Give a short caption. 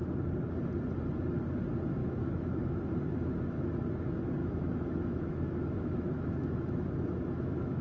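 Steady cabin drone of a Boeing 737-900ER in flight, heard from a main-cabin seat: a deep, even rumble of CFM56-7B engine and airflow noise that does not change.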